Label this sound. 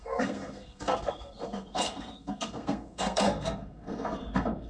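dog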